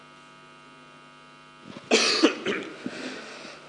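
A short cough about two seconds in, after a stretch of near silence under a faint steady electrical hum.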